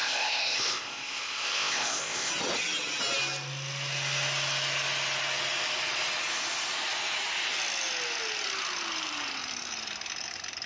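Electric angle grinder cutting into an enamelled bathtub around its overflow hole, with a dip or two as the disc comes off the metal. In the last few seconds it is switched off and spins down, its whine falling steadily in pitch.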